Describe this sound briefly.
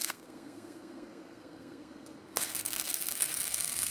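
Stick (arc) welding on steel plate.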